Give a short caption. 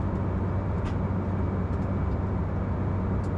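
Steady cabin drone of an Embraer E195 airliner in flight: its twin turbofan engines and the air rushing past the fuselage make an even rushing noise over a low, constant hum.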